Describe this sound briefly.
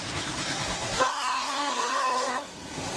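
WDG 3A diesel locomotive running as it approaches.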